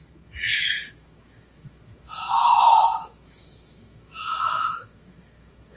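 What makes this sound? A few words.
breathing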